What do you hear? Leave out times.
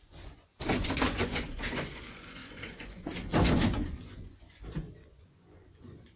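Sliding doors of an old KONE elevator car moving, with clattering and knocks in three loud spells.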